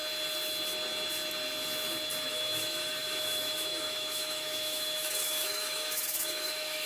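Steady electrical hum with a thin high whine, under quiet room tone. A short scraping clatter about six seconds in, and a small click just after.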